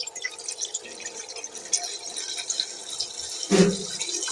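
Liquid ghee poured in a thin stream into the bottom of a metal pressure cooker, a faint steady trickle and splash. A short bit of voice comes through just before the end.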